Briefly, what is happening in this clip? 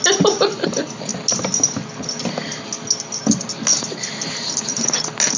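A kitten play-fighting with a hand on a hardwood floor: irregular scuffles, taps and scrabbling of paws and claws, with the small bell on its collar jingling in short bursts.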